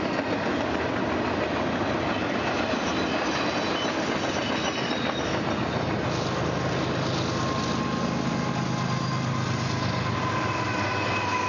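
Double-stack intermodal freight train rolling past, its wheels clicking over the rail joints. About halfway through, the train's rear pair of GE diesel distributed-power locomotives passes, adding a low steady engine hum.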